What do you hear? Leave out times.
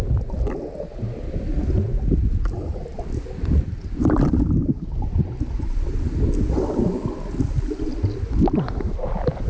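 River water heard from underwater.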